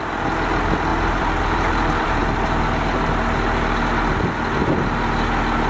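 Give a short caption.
Daewoo Novus dump truck's diesel engine running steadily while its hydraulic hoist slowly raises the loaded tipper body.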